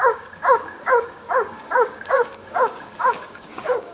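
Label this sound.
dog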